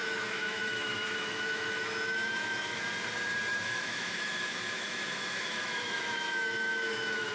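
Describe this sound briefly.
Electric meat grinder starting up and running steadily with a motor whine while grinding partly frozen thick-cut bacon through its plate.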